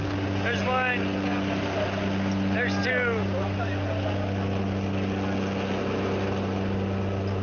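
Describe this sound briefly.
Steady drone of a skydiving airplane's engine and propeller, heard from inside the cabin.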